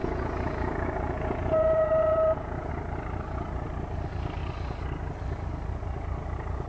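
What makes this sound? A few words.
diesel locomotive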